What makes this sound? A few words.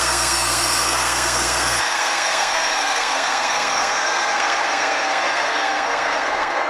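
milling machine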